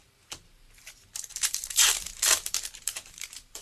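Plastic wrapper of a trading-card pack crinkling and tearing open in a loud burst of crackle lasting about a second and a half in the middle, with light ticks of cards being handled before and after.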